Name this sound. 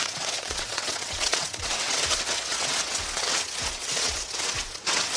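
plastic bag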